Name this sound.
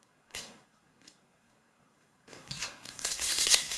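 card pack wrapper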